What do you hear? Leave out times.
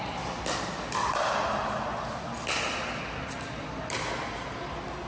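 Pickleball paddles striking the plastic ball in a rally: sharp pops, each with a brief ring, five in all.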